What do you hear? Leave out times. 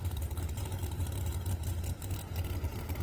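Drag-race Corvette's V8 idling loudly with a deep, steady low rumble.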